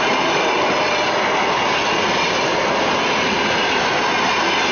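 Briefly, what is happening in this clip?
A passenger train hauled by an EP1M electric locomotive passing at speed.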